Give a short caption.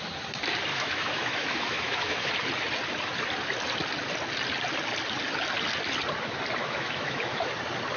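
Shallow stream flowing over stones, a steady rushing.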